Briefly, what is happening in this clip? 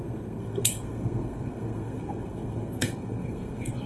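A few light, sharp clicks and ticks of a small screwdriver and the plastic shell and parts of a dashcam being handled during disassembly.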